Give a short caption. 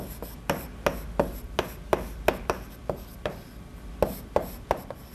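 Chalk writing on a chalkboard: a fast, irregular run of sharp taps and short scrapes as the chalk strikes and drags across the board, over a steady low hum.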